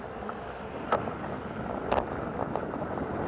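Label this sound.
wind noise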